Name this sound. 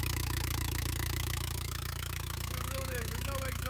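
car engine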